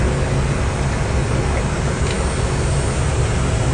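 Steady low outdoor rumble with no distinct events, while the flag folding itself makes no clear sound.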